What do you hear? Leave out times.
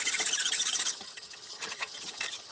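Hand file rasping along a wooden axe handle to shape it, in quick back-and-forth strokes. The strokes come in several runs with short pauses between.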